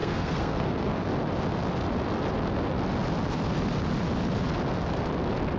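Steady, loud rushing noise of wind buffeting the microphone.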